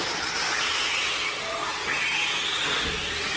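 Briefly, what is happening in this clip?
Electric 1/8-scale RC buggies racing: a whine from their electric motors that rises and falls as they accelerate and slow, over a steady hiss.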